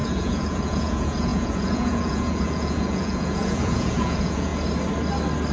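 Crickets chirping steadily, about three chirps a second, over a low, steady rumble from the passenger train's coaches rolling slowly past.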